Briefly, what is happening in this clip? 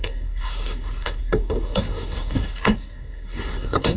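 Irregular light clicks and taps of small metal parts being handled with gloved hands.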